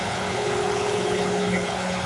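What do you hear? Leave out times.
Riccar Vibrance Classic upright vacuum cleaner running on carpet.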